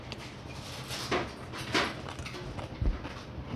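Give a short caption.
Close-miked eating: a mouthful of rice being chewed.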